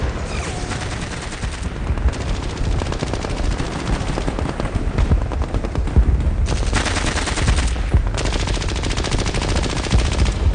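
Battle sounds of gunfire: rapid, continuous machine-gun and rifle fire over a low rumble, growing heavier for a second or so about seven seconds in.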